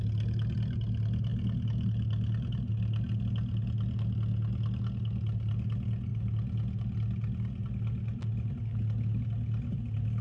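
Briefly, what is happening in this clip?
1969 Plymouth Barracuda's 318 cubic-inch small-block V8 idling steadily through its exhaust.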